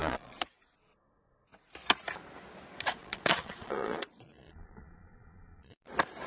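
Skateboard wheels rolling on concrete, with a series of sharp wooden clacks from the board popping and landing tricks. The sound drops almost to nothing for about a second near the start.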